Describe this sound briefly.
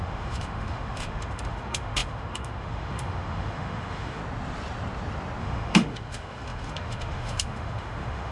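Metal parts of key-in-knob door locks clicking and clinking as they are handled and taken apart by hand for rekeying.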